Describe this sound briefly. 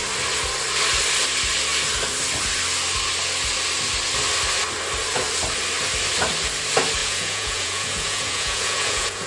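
Sliced chicken sizzling as it browns in the Crockpot Express multi-cooker's pot on its brown/sauté setting: a steady frying hiss.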